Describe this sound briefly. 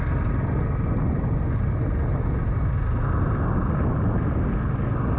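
Wind rushing over the microphone of a moving motorcycle, with the Royal Enfield Classic 350's single-cylinder engine running steadily underneath.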